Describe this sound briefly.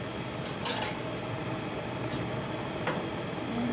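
Glass electric kettle boiling a vinegar-and-water solution to loosen limescale: a steady rushing noise of the boil.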